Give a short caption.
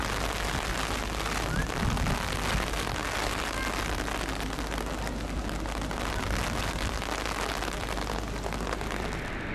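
Rushing noise of heavy rain mixed with the jet roar of a Boeing 777-300ER's GE90 engines as it rolls out on a soaked runway.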